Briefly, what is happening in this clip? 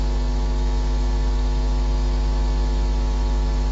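Steady electrical mains hum: a low, unchanging drone with a ladder of evenly spaced overtones.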